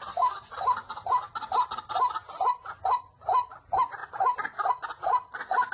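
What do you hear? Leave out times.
White-breasted waterhen (ruak-ruak) calling.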